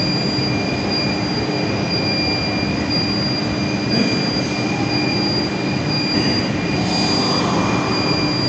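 Steady room noise of a large hall: an even rushing hiss with a low hum and a faint, high-pitched steady whine.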